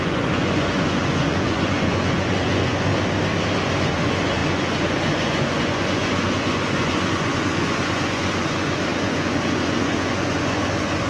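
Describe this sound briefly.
Loud, steady din of a ship's engine-room machinery running, a dense roar with a low hum that stays level throughout.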